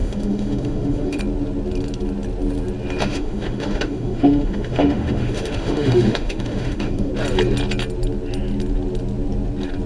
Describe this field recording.
sand and tiny stones, leaves, few words, breath and voices of a borehole